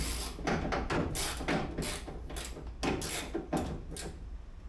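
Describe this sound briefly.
Door handle and lock parts being fitted into a bare steel car door.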